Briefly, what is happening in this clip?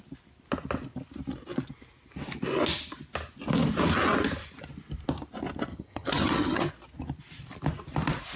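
Small metal ratchet parts being worked by hand on a wooden workbench: irregular clicks and knocks as the retaining ring is fitted back onto a Benchtop ratchet head with a small screwdriver.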